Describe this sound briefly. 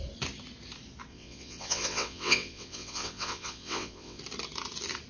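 Scissors cutting a thin strip of clear PET bottle plastic.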